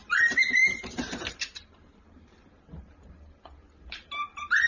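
Cockatiel whistling: shrill whistled phrases that step up from a lower note to a held higher one, near the start and again near the end, with faint scuffling in between.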